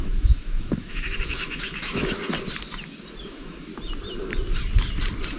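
Songbirds singing: one bird repeats a phrase of quick, high, evenly spaced chirps, heard twice a few seconds apart, with other softer bird calls in between.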